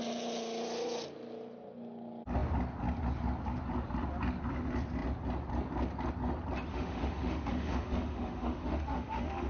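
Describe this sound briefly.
Several car engines revving and accelerating, heard as a string of short clips with abrupt cuts, the engine pitch rising and falling in each.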